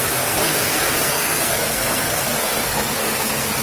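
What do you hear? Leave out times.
Strong jet of water from an open tap splashing steadily into a full metal basin, a constant rushing hiss.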